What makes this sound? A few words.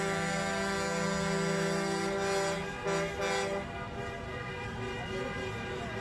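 air horn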